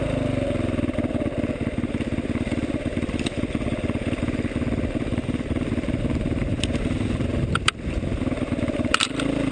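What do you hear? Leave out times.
Honda enduro motorcycle engine running while riding off-road, its pitch rising and falling with the throttle.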